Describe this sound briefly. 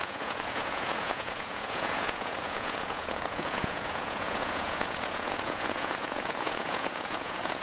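Steady rain falling on the fabric of a small tent, heard from inside: a dense, even spread of drop impacts that does not let up.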